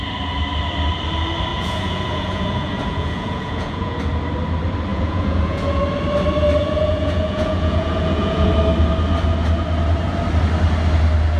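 Multiple-unit passenger train pulling away from an underground platform: a whine from its drive rises slowly in pitch as it gathers speed, over a steady low rumble of wheels and running gear that grows a little louder.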